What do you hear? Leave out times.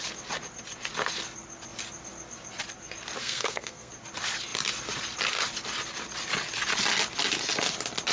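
Sheets of printed paper being handled and shuffled.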